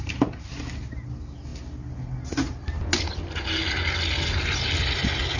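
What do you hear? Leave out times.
A few sharp knocks.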